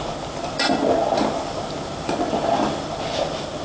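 Metal spoon stirring liquid brine in an enamel pot, clinking against the pot now and then: a few separate light clinks, the clearest about a second in.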